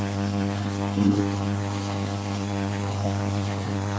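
Steady electrical mains hum with a low buzz and an even hiss, with one brief faint rising sound about a second in.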